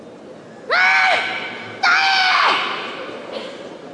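A female karateka shouting the name of her kata, Anan Dai, in two loud sustained calls, each falling off at the end and followed by a short echo in the hall.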